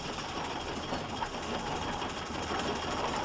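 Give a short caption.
A Garrett steam tractor approaching.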